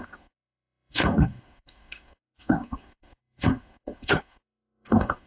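Stylus tapping and clicking on a tablet screen during handwriting: about seven short, sharp clicks at irregular spacing, the one just over a second in the loudest, with near silence between them.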